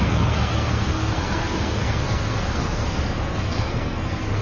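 A small sedan driving slowly across a car park, its engine running low and steady.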